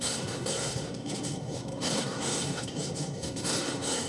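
Hand-cranked metal-rod wave machine running, its rods and crank mechanism clattering and rubbing with a metallic clink. The rattle comes in surges about every one and a half seconds.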